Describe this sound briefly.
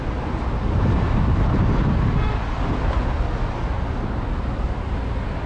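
Street traffic: a steady rumble of road noise.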